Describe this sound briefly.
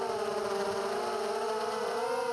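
Brushless motors and 5-inch props of a 250-size FPV racing quadcopter (DYS BE1806 2300KV motors, HQ 5040 props) whining in flight. The pitch keeps rising and falling as the throttle is worked through the turns.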